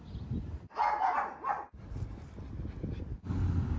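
A run of short clips spliced together, each with its own background noise; the loudest, from about one to two seconds in, is a dog's bark or yelp.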